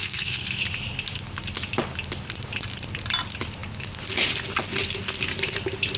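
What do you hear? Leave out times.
Dried red chillies frying in hot oil in a steel wok, with scattered sharp pops and crackles of spitting oil.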